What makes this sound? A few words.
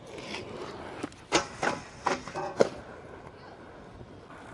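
inline skates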